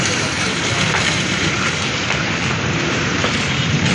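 Steady outdoor background hiss picked up by a handheld microphone, with a couple of faint clicks about a second and two seconds in.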